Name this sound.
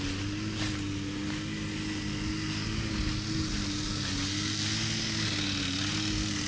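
engine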